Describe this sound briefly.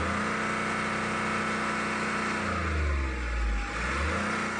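Ashok Leyland Dost light truck's diesel engine, heard from inside the cab.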